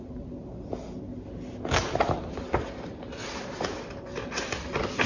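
Pages and cover of a large paperback picture book being handled and turned: irregular paper rustling and soft crinkles with a few sharper clicks, starting about one and a half seconds in.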